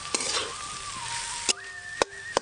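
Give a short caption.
Boiled potatoes sizzling in hot mustard oil as a metal spatula stirs them through fried onions in a kadai.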